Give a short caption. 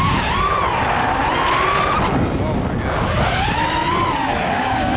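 FPV freestyle quadcopter's brushless motors and propellers (Ethix Steele V2 motors, HQ Ethix S3 props) whining in flight.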